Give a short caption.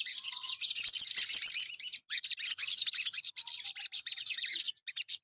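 Olive-backed sunbirds (sogon) singing.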